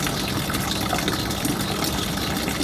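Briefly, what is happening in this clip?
A steady rushing background noise, with a few brief, high chirps from house sparrows scattered through it.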